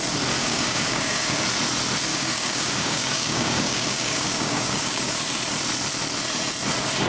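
A flex sander wheel running while a white myrtlewood carving is pressed against it: a loud, steady hiss of abrasive on wood over the running machine, briefly easing near the end. This is the final smoothing pass that gives the wood a quality, even finish for staining.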